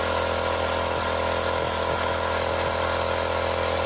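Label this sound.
core drill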